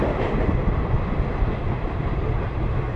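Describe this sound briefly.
Track sound of the Gondwana Express's coaches running through at speed without stopping, heard from an open coach door: a steady rush of wheels on rail.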